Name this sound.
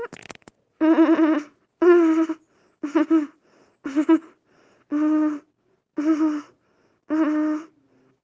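voice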